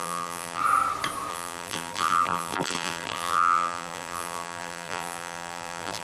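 Clicks and knocks of a screwdriver and bicycle floor pump parts being handled, with one sharp, loud clatter about two and a half seconds in.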